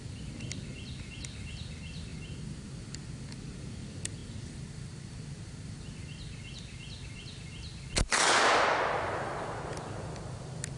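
A single rifle shot about eight seconds in, its report echoing and dying away over a second or so. Before it there is only a steady low background and runs of quick high chirping.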